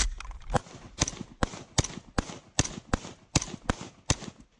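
A Czech VZ 58-pattern semi-automatic rifle in 7.62×39 firing a steady string of about a dozen sharp shots, two to three a second, that stops shortly before the end.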